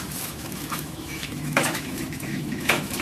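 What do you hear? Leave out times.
Cavalier King Charles Spaniel puppies scrabbling and tussling with their toys on a sandy floor.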